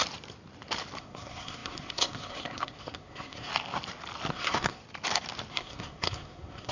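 Footsteps crunching on a dry dirt track strewn with dead leaves and twigs, one step about every half second to second, the loudest near the end.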